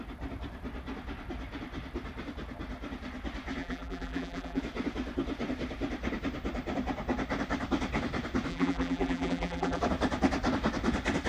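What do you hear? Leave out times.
Steam locomotive hauling a passenger train, working steam as it approaches.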